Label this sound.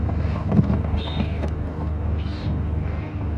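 gull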